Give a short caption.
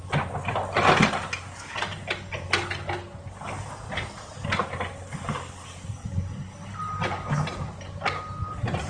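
Komatsu PC200 excavator's diesel engine running through demolition, with repeated bursts of timber and rubble cracking and crashing down.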